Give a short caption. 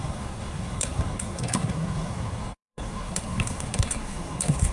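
Irregular clicking of a computer mouse and keyboard, over a faint steady electrical hum with a thin high tone.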